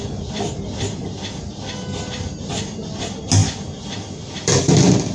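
Tailor's scissors snipping through shirt fabric while cutting out a sleeve, a regular run of snips about two a second. A sharp knock comes a little before three and a half seconds in, and a louder, longer burst of noise follows about four and a half seconds in.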